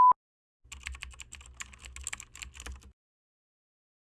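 A steady high beep cuts off just after the start. About a second in, a quick run of computer keyboard typing clicks lasts about two seconds, with a low hum under it, then stops.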